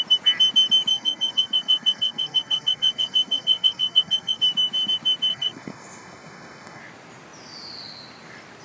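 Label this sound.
insect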